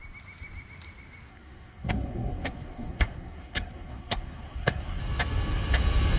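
Low rumble of heavy forestry machinery that comes in about one and a half seconds in, with sharp ticks at an even pace of nearly two a second over it. Before the rumble, a faint quick run of high chirps.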